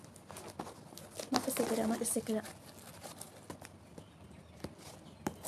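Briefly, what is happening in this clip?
Fingers picking at the taped end of a paper parcel, making scattered small clicks and crackles of paper and tape.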